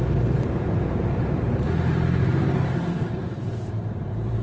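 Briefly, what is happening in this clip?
Lorry engine and tyre noise heard from inside the cab while driving at a steady speed.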